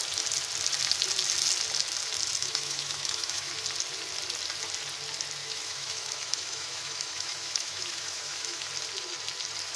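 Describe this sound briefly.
Chopped garlic, green chillies and ginger sizzling steadily as they fry in a little oil in a kadhai.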